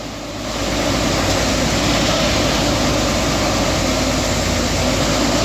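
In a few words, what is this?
diesel engine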